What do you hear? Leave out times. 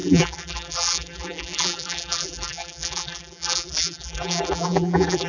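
Footsteps and brushing through dense leafy undergrowth on a narrow bush path, in many short rustling crackles.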